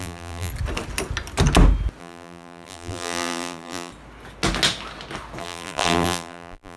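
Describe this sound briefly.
Handling clatter.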